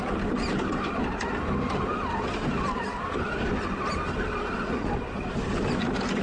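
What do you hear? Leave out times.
Element RC Enduro Trail Runner scale crawler's electric motor and geartrain whining, the pitch wavering up and down with the throttle, with several sharp knocks as the truck works over the trail. Heard close up from a camera mounted on the truck itself.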